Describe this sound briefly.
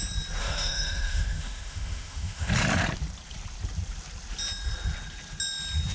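Donkeys blowing air hard through their nostrils close by.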